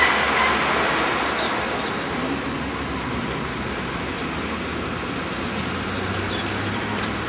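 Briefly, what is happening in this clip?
Street traffic: a steady wash of cars driving past.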